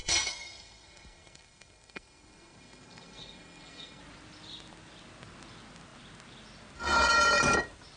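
A sharp metallic clink of a small key dropping through a street drain grate, ringing briefly. After a long quiet stretch, a loud blaring tone lasts about a second near the end.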